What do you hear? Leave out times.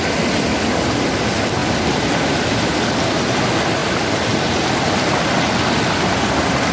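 Mountain stream rushing over rocks and small cascades: a steady, even rush of water that doesn't change.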